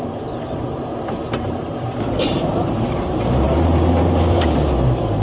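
Sailboat's inboard Yanmar 4JHE 44 hp diesel engine running at low revs during docking. Its drone swells for about a second and a half in the middle, as when more throttle is given, and there are a few light knocks.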